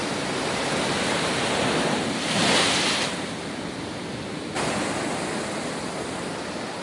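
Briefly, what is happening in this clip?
Heavy storm surf in a cyclone-driven rough sea: a continuous rush of big waves breaking and crashing against a jetty and seawall.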